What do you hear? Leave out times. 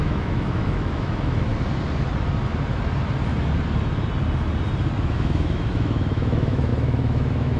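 Steady city street traffic noise.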